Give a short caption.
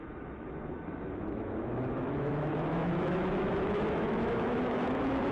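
Moscow Metro train pulling out of an underground station.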